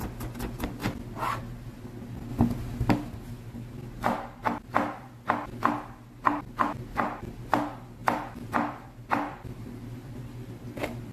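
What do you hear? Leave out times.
Chinese cleaver chopping bell pepper on a plastic cutting board: sharp knocks in quick irregular runs.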